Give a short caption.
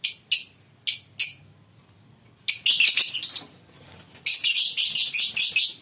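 Fischer's lovebirds giving shrill, high-pitched chattering calls in bursts: short volleys.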